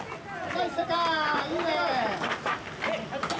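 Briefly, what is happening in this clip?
Voices calling out across a ball field in short shouts, mixed with scattered sharp clicks and knocks.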